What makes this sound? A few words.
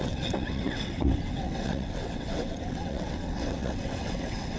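traffic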